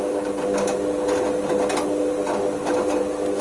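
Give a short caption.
Hoover Optima OPH714D front-loading washing machine tumbling its drum in the main wash: a steady motor hum with irregular splashes and rustles of the wet shirts falling inside the drum.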